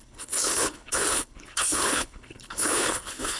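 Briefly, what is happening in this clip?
Slurping spaghetti noodles in a thick cream carbonara sauce.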